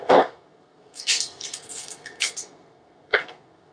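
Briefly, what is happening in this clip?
Packaging of a glitter gel pen being opened.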